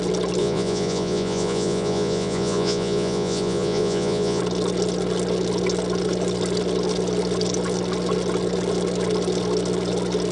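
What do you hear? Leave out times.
Aquarium filter running: water trickling steadily over a low, constant hum.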